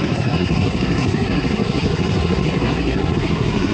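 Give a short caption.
An engine idling steadily close by, with a fast, even pulse.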